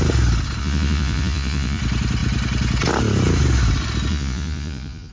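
Motorcycle engine running with a rapid, even exhaust pulse, its throttle blipped at the start and again about two and a half seconds in, then fading out near the end.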